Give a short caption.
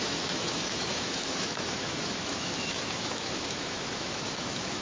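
Nature ambience of steady light rain: an even hiss with scattered small drip-like ticks.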